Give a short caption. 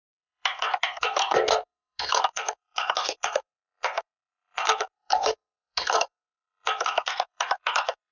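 Typing on a computer keyboard.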